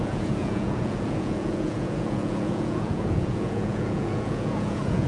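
Steady low drone of a marine engine, with water wash and wind buffeting the microphone.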